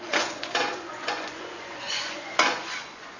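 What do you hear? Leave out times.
A metal spatula scraping and knocking on a tawa as an adai is lifted and flipped: about a dozen short, sharp scrapes and taps over a faint sizzle.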